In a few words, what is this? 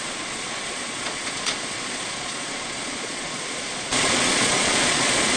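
recorder hiss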